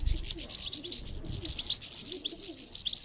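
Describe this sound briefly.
European goldfinch singing: a fast, tinkling stream of high twitters and trills that runs on with only brief pauses.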